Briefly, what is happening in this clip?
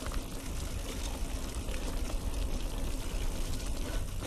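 Mountain bike being ridden on a wet, muddy, rooty forest trail, heard through an action camera: a steady rumble of wind on the microphone and of tyres on the trail, with the bike rattling and scattered sharp knocks over bumps.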